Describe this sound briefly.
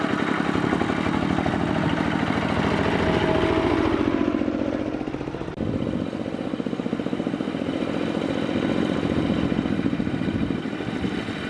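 Diesel engines of two-wheel tractors (power tillers) hauling trailers of rice sacks, running with a fast steady chugging beat and some clatter as they pass close one after another.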